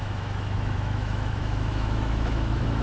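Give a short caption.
Small motorcycle engine running steadily while ridden along a rough dirt track, its low note rising and falling with the throttle, over a rumble of wind on the microphone.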